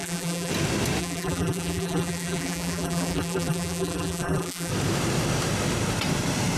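Cab interior of a 1994 Chevrolet Suburban with a 350 V8 driving at low speed: a steady low rumble of engine and road noise. A few sharp clicks break in, the strongest about four and a half seconds in.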